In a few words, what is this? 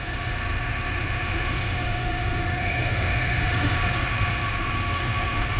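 hair clipper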